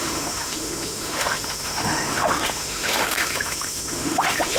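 Shallow muddy water and wet mud sloshing and squelching, with a few short uneven splashes, as people wade and grope through it by hand.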